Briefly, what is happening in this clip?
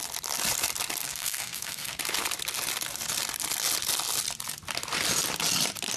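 Thin plastic bags of LEGO bricks crinkling as they are opened and shaken out, with small plastic pieces clicking and rattling as they spill onto the table.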